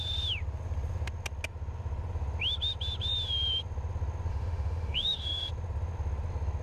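A person whistling to call pigs: four high whistled calls, each rising, holding and falling, the second broken into several short quick notes. A steady low motor drone runs underneath, with a couple of sharp clicks about a second in.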